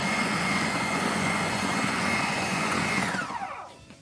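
Electric food processor running steadily with a whine, blending minced kofta meat mixture into a smooth paste. About three seconds in it is switched off and its pitch falls as the blade spins down.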